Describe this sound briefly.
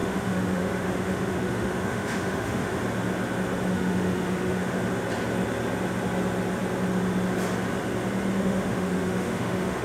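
Steady industrial hum and rushing noise of a brass-melting induction furnace plant and its fume extraction, with a strong low drone and a few faint clicks.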